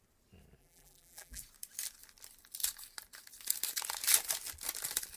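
Foil wrapper of a trading-card pack being torn open and crinkled by hand, a dense run of crackling from about one and a half seconds in almost to the end, after a couple of soft knocks.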